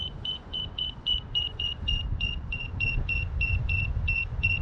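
Paragliding variometer beeping steadily, about four short high beeps a second, its climb tone signalling that the glider is gaining height. Wind rumbles on the microphone underneath.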